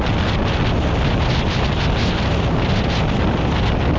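Wind rushing over the microphone of a camera mounted on the hood of a car moving at road speed: a steady, dense noise, heaviest at the low end.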